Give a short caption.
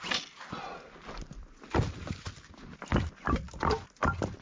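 Chopping firewood with a hatchet.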